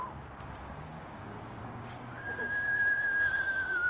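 Man whistling calls imitating a screech owl: a high held note that slides down in pitch. The first whistle's falling end comes at the start, and a second begins about two seconds in, holds steady for about two seconds and then falls away near the end.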